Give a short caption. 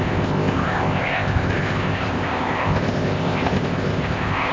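Steady wind buffeting the camera microphone on a moving chairlift ride, a loud, rushing noise.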